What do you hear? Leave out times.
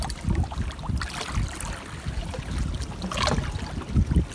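Seawater lapping and trickling against the rocks of a stone breakwater, with a few sharp knocks along the way.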